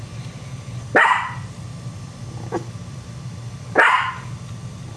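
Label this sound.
dog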